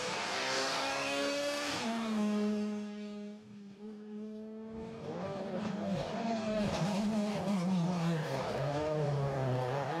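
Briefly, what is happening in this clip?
Rally cars driven flat out on a tarmac stage, one after another. Each engine revs up and drops back through quick gear changes, over and over.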